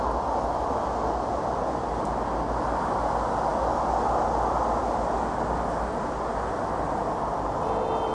Berlin Wall of Sound, Wall Parts Cement Factory 080909
Teltow, Germany